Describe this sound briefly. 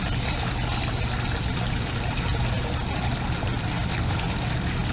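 Water trickling steadily in a backyard koi pond, an even running-water sound.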